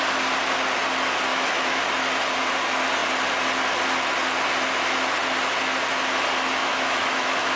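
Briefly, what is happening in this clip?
Shotcrete being sprayed onto rock: a steady, even hiss of compressed air and concrete from the nozzle over the constant hum of an engine-driven machine running at steady speed.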